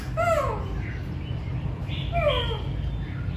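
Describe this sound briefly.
Baby monkey calling.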